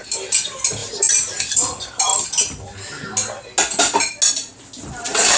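Kitchen utensils clinking and scraping against pots and dishes in a run of short, irregular knocks, with one louder, longer scrape about five seconds in.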